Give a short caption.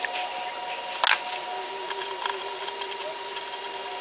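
Scattered sharp clicks and taps of a knife and pencil being handled and set down on a wooden workbench, with brief rustles of paper in between.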